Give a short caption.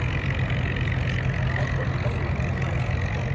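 Boeing B-29 Superfortress's four Wright R-3350 radial engines running at takeoff power as the bomber climbs out, a steady low engine drone with a steady high tone over it.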